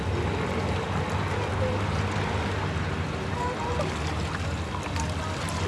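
Small waves lapping and trickling over shoreline rocks, over a steady low motor hum from a distant boat, with a few short chirps scattered through.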